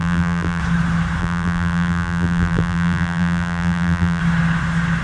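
Tractor engine running at a steady speed, a constant even drone with no change in pitch.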